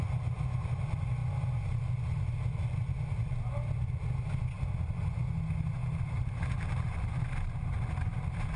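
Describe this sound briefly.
Nissan 350Z's 3.5-litre V6 heard from inside the cabin while lapping a race track: a heavy, steady drone under hard driving. The engine note climbs under acceleration several times, each climb breaking off as the revs drop.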